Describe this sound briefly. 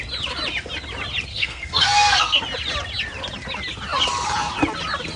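A flock of chickens clucking steadily while feeding.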